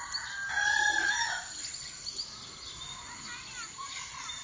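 A rooster crowing, faint, about a second in, with fainter bird calls after it.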